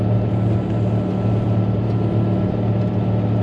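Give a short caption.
Cat motor grader's diesel engine running steadily as the machine travels along a dirt road, a constant low drone with a faint steady high whine above it.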